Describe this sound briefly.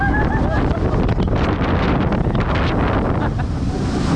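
Heavy wind rushing over the microphone on a moving roller coaster, a loud, steady rumble.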